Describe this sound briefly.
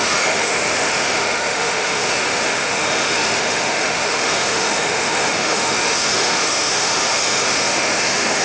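DeWalt DW872 slow-speed metal-cutting chop saw switched on with a click.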